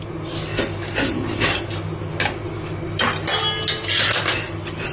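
Light clinks and taps of steel kitchen utensils and vessels, with one ringing metallic clink about three and a half seconds in, over a low steady hum.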